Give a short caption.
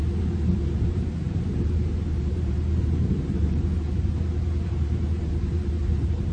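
Steady low drone of heavy diesel machinery running: an excavator and a dump truck at a roadworks site.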